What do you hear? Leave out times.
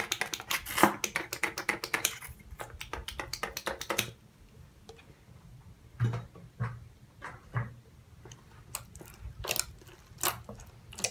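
A big mass of mixed slime squished and kneaded by hand in a bowl, making wet clicking and popping squelches.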